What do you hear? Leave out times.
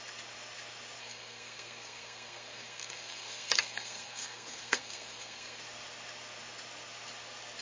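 Scattered soft clicks and wet squelches from a gloved hand working wet wool roving in a pot of hot dye water, coming in a few short clusters over a steady low hum.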